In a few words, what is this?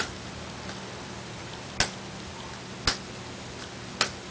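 pickle catch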